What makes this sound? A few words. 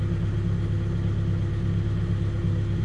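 car engine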